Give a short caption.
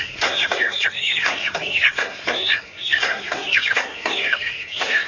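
A flock of chickens hung upside down in shackles, many squawking and calling at once in a dense, unbroken chorus of high calls falling in pitch, over a steady low hum.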